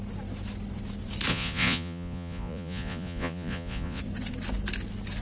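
Kitchen knife cutting the tough, knobbly skin off a celeriac: a run of short scraping cuts, several a second, with two sharper, louder strokes about one and a half seconds in.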